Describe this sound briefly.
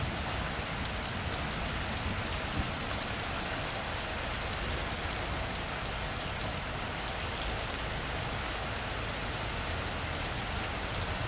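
Steady rain falling.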